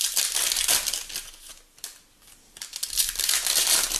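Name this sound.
foil wrapper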